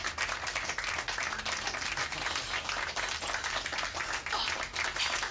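A small group of people clapping their hands, a dense, irregular patter of claps.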